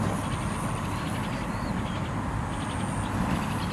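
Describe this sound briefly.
Steady outdoor background.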